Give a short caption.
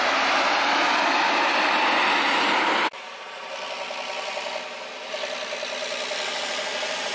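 Farm machinery running as it passes close by: a tractor with a tanker.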